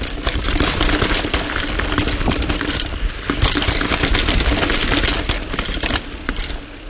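Mountain bike rattling and clattering over rocky singletrack, with tyre noise on dirt and stones and a low rumble of wind and bumps on the camera, easing off near the end as the trail smooths.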